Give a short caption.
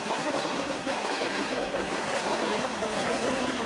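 CSX freight train's boxcars rolling past close by, steel wheels clattering in a regular clickety-clack over the rail joints along with a steady rumble.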